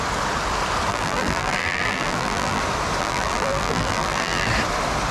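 Steady rush of water pouring over a small river weir.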